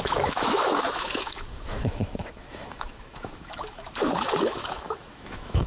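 Water splashing and sloshing against a small boat in irregular bursts, with a couple of short knocks.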